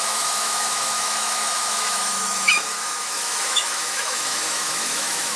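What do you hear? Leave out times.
Black+Decker 10-litre wet and dry vacuum cleaner's motor running with a steady whine.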